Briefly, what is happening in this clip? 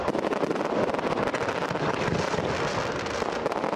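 Fireworks display finale-style barrage: a dense, unbroken run of shell bangs and crackling.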